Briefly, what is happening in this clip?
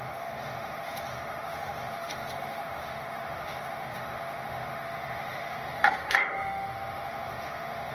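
Load Master Legacy rear-loader garbage truck running at the hopper: a steady hum and whine with scattered knocks and clatters.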